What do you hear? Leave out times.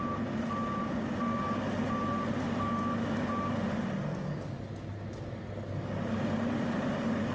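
Vögele Super 1803-3i asphalt paver's diesel engine running steadily.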